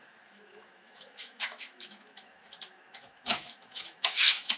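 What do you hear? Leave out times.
A woman crying quietly: scattered short sniffs and breathy sobs.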